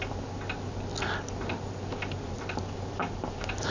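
Dry-erase marker drawing on a whiteboard: faint scratchy strokes and scattered light ticks, over a steady low hum.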